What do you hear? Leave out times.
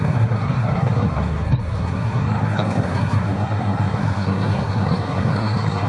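Heavy diesel earthmoving machines (Komatsu dozers and Caterpillar 657 scrapers) working, a loud steady low engine rumble.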